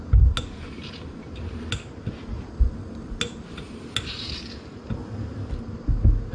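Steam iron pressing iron-on interfacing onto fabric on a hard worktable: a run of sharp clicks and knocks as the iron is moved and lifted, two short hisses, and a heavier thump as it is set down on the table near the start and again near the end.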